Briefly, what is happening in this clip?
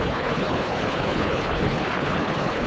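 Heavy rain pouring onto corrugated metal roofs, a steady loud rush with no letup, with wind rumbling on the microphone.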